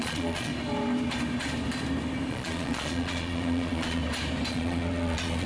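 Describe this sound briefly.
Intercity passenger train coaches rolling past at speed, wheels clicking steadily over the rail joints with a constant rumble.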